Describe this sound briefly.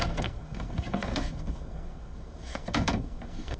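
Hands working a radar cable into a boat's wiring harness and securing it with nylon zip ties: scattered rustles and clicks of cable handling.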